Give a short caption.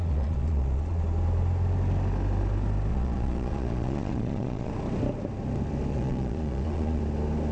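Single-engine light aircraft's piston engine and propeller running steadily, heard from inside the cockpit during the run along the runway.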